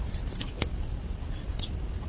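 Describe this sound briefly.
Thin metal double-pointed knitting needles clicking against each other at irregular intervals as a sock is knit in the round.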